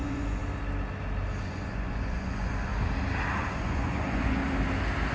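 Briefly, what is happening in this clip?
Caterpillar M316D wheeled excavator's diesel engine running with its hydraulics working as the boom is lowered.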